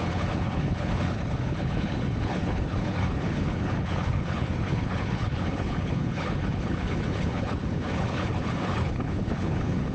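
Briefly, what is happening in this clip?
Yamaha XSR155's single-cylinder four-stroke engine running at a steady cruise, with wind rushing over the microphone.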